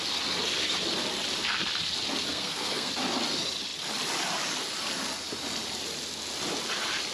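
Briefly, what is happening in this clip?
Water from a garden hose spraying and splashing over a plastic Hobie Pro Angler 14 kayak's seat and deck: a steady, dense splashing hiss.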